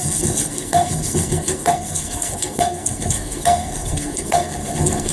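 A steel poppet valve of a Mercedes OM366 diesel cylinder head being lapped into its seat by hand with a suction-cup stick: a sharp metallic tap with a short ring about once a second as the valve is dropped onto the seat, and faint gritty rubbing between taps as it is twisted. The clear ring of the taps is the sign that the lapping paste has worn through and the seat is lapped in.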